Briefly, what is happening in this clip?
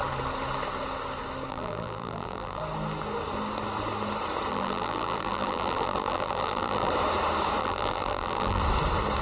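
Steady rush of a small rocky woodland stream with rain falling, scattered raindrop ticks over it.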